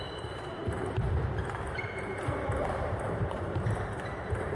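Table tennis rally: the ball clicking off bats and the table at irregular intervals, echoing in a sports hall, over background hall chatter.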